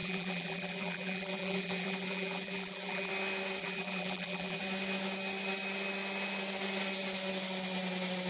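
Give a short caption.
Electric random-orbit palm sander running steadily while sanding a wooden 2x4 block: a constant motor hum with a high whine over it.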